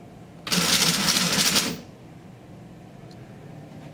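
Rubik's Cube solving robot's stepper motors turning the cube faces through a solve: a loud, dense rapid rattle of clicks that starts under a second in and lasts just over a second.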